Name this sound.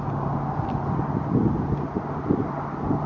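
wind noise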